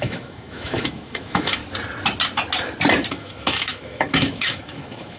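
Someone climbing an aluminium folding ladder: irregular metallic clicks and knocks of feet and hands on the rungs, the sharpest about three seconds in.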